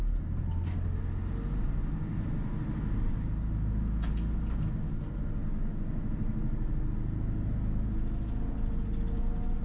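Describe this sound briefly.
Hino Poncho community bus's diesel engine and road noise heard from inside the cabin as the bus drives along.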